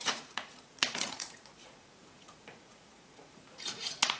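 Thin craft wire being twisted by hand around a bead at the tip of a beaded wire scorpion tail: short clicks and scrapes of wire against bead in a few clusters, the loudest about four seconds in.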